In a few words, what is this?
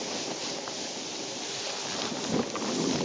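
wind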